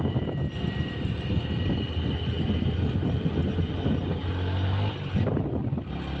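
Motorcycle engine running while riding, under heavy wind rumble on the microphone.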